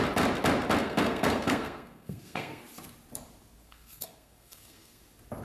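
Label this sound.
hammer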